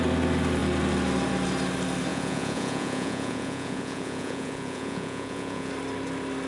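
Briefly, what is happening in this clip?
Vintage Hoover 612 upright vacuum cleaner switched on, its motor spinning up quickly to a steady whine. It runs as it is pushed over a carpet strewn with grit and dirt.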